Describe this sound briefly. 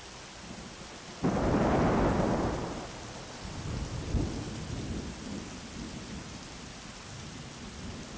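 Heavy rain pouring steadily, with three cracks of thunder.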